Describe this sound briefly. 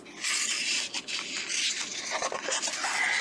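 Thin paper pages of a colouring book being turned and handled, rustling and sliding with small clicks. There are two bouts of rustling.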